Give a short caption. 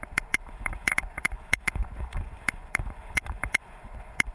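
Mountain bike descending a rough dirt singletrack, heard close from the ride: rapid, irregular rattling and knocking of the bike over the ground above a steady low rumble.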